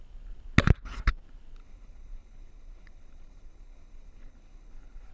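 Three sharp knocks close together about a second in, over a low steady rumble.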